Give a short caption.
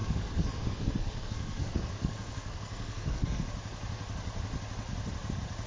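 ATV engine running steadily at low speed as it tows a trailer over snow.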